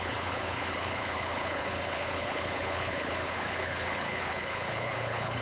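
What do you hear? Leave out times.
QJ Motor SRK 400RR sport-bike engine idling steadily.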